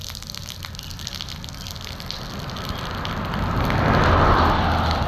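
Outdoor ambience: a steady rushing hiss over a low hum that swells to its loudest about halfway through and fades again, with a few faint clicks.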